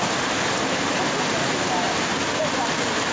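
Steady rushing of a waterfall and its whitewater rapids.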